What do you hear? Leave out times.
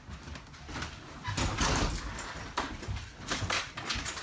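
A house's front door and glass storm door being opened and pushed shut: a string of knob and latch clicks and knocks.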